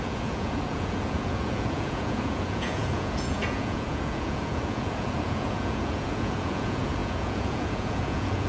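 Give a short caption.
Electric arc welding on a steel tank-lid frame: a steady, unbroken hiss-like noise.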